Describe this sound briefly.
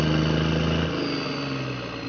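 A motor vehicle engine running steadily at idle.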